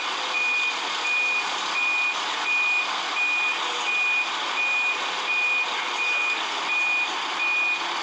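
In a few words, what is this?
reversing alarm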